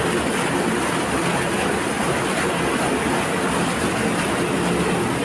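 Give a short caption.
Cave waterfall pouring down a rock channel into a pool: a loud, steady rush of falling water.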